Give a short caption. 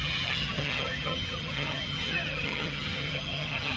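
Electric Mikado Logo RC helicopter in flight: a steady high motor and rotor whine over wind rumble on the microphone.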